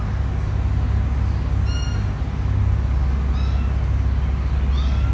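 Persian kittens mewing: four short, high-pitched mews about a second and a half apart, each dipping slightly in pitch, over a low steady hum, with a brief rustle near the end.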